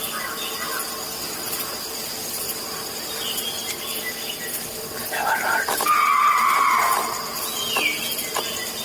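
Steady insect chirring. About five and a half seconds in, a loud distress cry from an animal lasting about a second and a half: the cry of prey seized by a predator.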